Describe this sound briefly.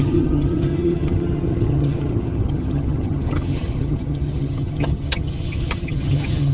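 Car engine and road noise heard from inside the cabin while driving slowly.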